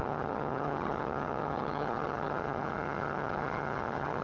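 Steady running noise of an SP1900 electric train in motion, heard from inside the passenger car: an even wheel-and-track roar with no breaks.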